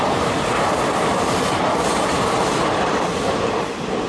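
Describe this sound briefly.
Indian Railways express passenger coaches rolling past on the rails, their wheels rumbling and clattering over the track.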